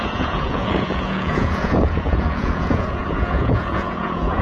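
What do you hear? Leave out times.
Engines of two pickup trucks, a Toyota Tundra among them, running hard down a drag strip and pulling away into the distance. Wind buffets the microphone with low thumps.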